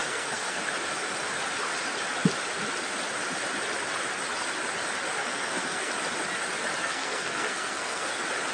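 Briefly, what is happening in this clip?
Steady rush of a small stream running over rocks.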